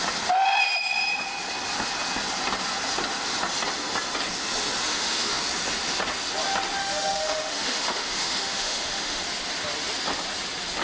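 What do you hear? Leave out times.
Steam tank locomotive hauling a train of coaches past, its exhaust and its wheels clattering on the rails, growing louder as it approaches.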